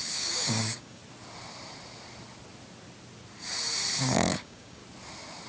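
Sleeping pug snoring: two loud, hissy snoring breaths about a second long, one at the start and one about three and a half seconds in, each ending in a low rattle, with quieter breaths between them.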